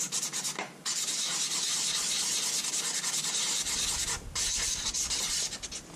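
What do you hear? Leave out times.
Fine 1200-grit wet sandpaper rubbing back and forth over the face of a weathered solar-lamp panel, sanding away its clouded surface in stretches broken by short pauses.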